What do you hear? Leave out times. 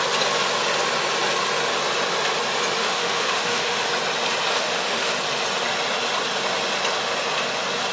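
Tractor engine running steadily as it pulls a puddling harrow through a flooded rice paddy, slowly fading as the tractor moves away.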